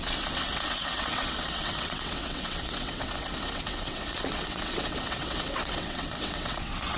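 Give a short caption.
Thinly sliced beef sizzling as it fries in a clay pot, turned with chopsticks.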